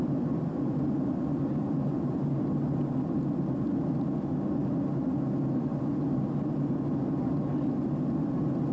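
Boeing 767-300 airliner cabin noise, heard inside the cabin over the wing during the climb: engine drone and airflow rushing past the fuselage, a loud, low, steady rumble that does not change.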